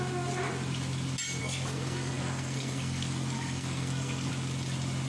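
Lit gas stove burners running with a steady hiss and low hum while food fries in oil in a wok. A sharp click about a second in.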